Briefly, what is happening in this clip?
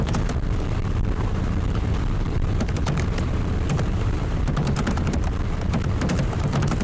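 Loud, steady crackling and low rumble from a faulty microphone, a fault in the recording's audio rather than any sound in the room.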